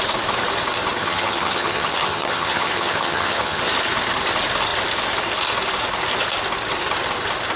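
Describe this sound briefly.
Small vintage tractor engine running as it pulls a mounted plough through stubble, a steady crackling clatter that slowly fades as it moves away.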